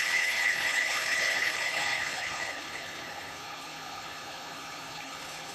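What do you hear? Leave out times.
Wood lathe running with a steady motor hum while a turning tool cuts into a small bowl.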